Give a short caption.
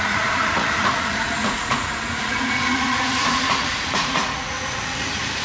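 NS ICM 'Koploper' electric intercity train running past along a station platform.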